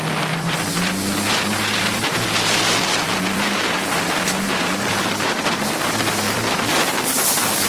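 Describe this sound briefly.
Banger racing car's engine running hard, heard from inside the stripped cabin, its revs climbing and dropping several times, over loud wind and rattling noise.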